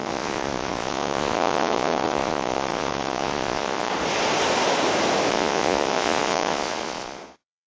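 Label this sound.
surf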